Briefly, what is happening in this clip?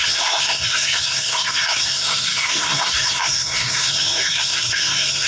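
Chicken livers in spiced gravy sizzling steadily in a wok, with scattered small crackles and pops, as soy sauce goes into the pan.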